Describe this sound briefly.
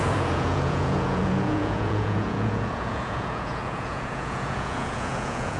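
Road traffic and a car engine running, a steady rumble heard from inside a stopped car.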